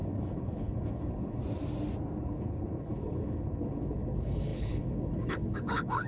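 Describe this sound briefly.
Steady low road and engine rumble inside a moving car's cabin.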